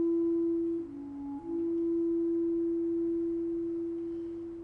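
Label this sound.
wind instrument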